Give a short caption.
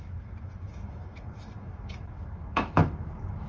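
Parts of an old brush axe handled on a steel workbench.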